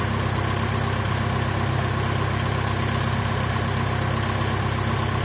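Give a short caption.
Narrowboat engine running at a steady speed, heard in several abruptly joined clips.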